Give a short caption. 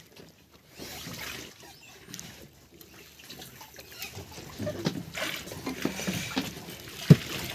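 Water sloshing against the hull of a drifting fishing boat.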